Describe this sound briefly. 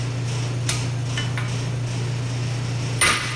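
A few separate hammer blows on red-hot 5160 steel on an anvil, forging the knife blade's taper, spread out with long gaps between them. A steady low hum from the coal forge's blower runs under them.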